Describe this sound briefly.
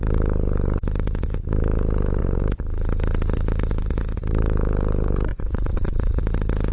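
Domestic cat purring close up.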